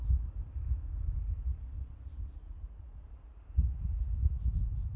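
Forest ambience: a faint high insect chirp repeating evenly, about three times a second, over an uneven low rumbling noise, with a few short clusters of high ticking calls.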